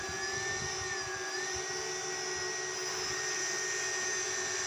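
The ROV's two side thrusters, 2212 930kv brushless motors driven by DIY ESCs, running in a steady high electric whine with a lower hum beneath it. The whine rises slightly in the first second and dips briefly at about a second and a half, then holds steady.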